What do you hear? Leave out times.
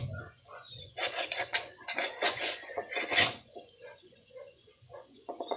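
Large knife cutting and hacking through a whole grouper on a wooden chopping block: irregular sharp knocks and scrapes of the blade against the fish and the board.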